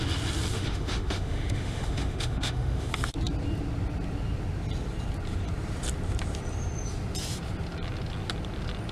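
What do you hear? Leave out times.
Car driving slowly, heard from inside the cabin: a steady low engine and road rumble with light creaks and ticks.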